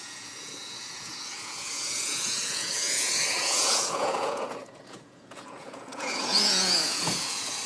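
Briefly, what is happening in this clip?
Small radio-controlled drift car's electric motor whining, its pitch rising and falling as it speeds up and slows, with tyre hiss on asphalt as it slides.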